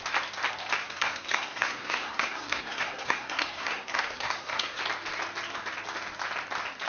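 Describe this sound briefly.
Audience applauding, many hands clapping.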